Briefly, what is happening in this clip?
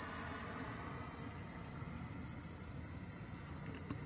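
Steady high-pitched chirring of a dusk insect chorus.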